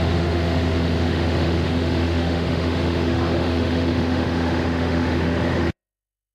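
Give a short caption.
Steady drone of a light propeller plane's engine and propeller in cruise, heard from inside the cabin, with a constant low hum under a wash of noise.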